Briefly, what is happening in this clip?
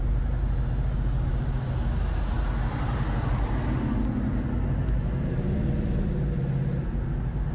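Car engine heard from inside the moving car.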